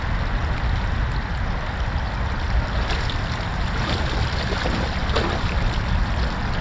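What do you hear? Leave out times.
Shallow creek water running and trickling over a debris dam.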